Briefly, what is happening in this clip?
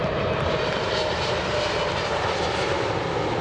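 Twin-engine widebody jet airliner on final approach with gear down, its engine noise loud and steady.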